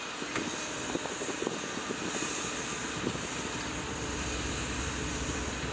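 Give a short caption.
Case CX130D long reach excavator's diesel engine working under hydraulic load as the boom and bucket dig and lift.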